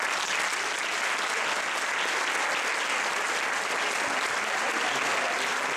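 Audience applause: dense, steady clapping from a hall full of people, breaking out all at once.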